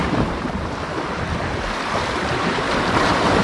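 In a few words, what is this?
ocean waves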